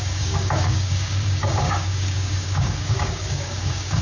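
Shredded red cabbage sizzling in oil in a frying pan while a wooden spatula stirs it, scraping the pan about once a second, over a steady low hum.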